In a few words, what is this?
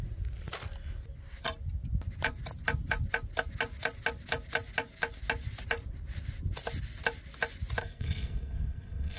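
hand saw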